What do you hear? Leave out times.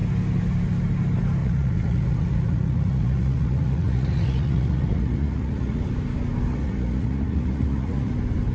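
2020 Dodge Challenger R/T's 5.7-litre HEMI V8 with its mid mufflers deleted, a loud, steady exhaust drone while driving, rising and falling a little in pitch.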